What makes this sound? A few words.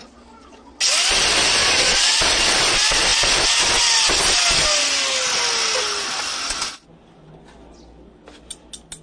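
angle grinder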